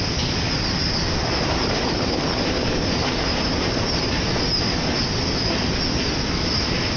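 Insect chorus: a steady, high-pitched buzz over a low background rumble, with a few brief louder ticks.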